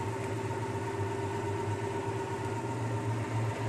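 Toyota Tarago van's four-cylinder petrol engine idling steadily, hot at about 100 °C with head-gasket sealer in its cooling system. Near the end a second low hum joins and the sound gets slightly louder as the radiator fan relays are plugged back in.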